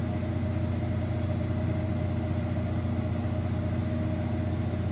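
Parting tool on a Denford Cyclone CNC lathe squealing with one steady high-pitched tone as it cuts into 6082-T6 aluminium without coolant, over the steady hum of the running spindle. The squeal cuts off suddenly near the end.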